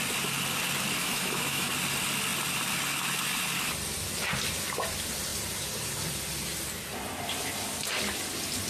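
Bathroom sink faucet running onto a cleaning rag held under the stream, shut off about three and a half seconds in. It is followed by a couple of short, sharp handling sounds.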